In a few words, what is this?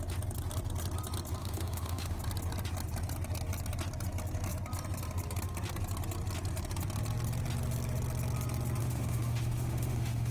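race car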